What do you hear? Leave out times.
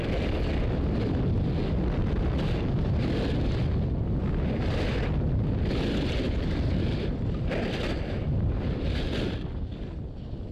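Wind buffeting an action camera's microphone on a snowboard run, loud and continuous. Under it, the snowboard slides on snow.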